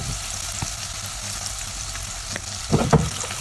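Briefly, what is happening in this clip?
Garlic and lemongrass sizzling in hot chicken oil in a saucepan while being stirred.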